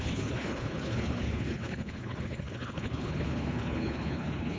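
Steady road-traffic noise, a low rumble of vehicles on a busy street.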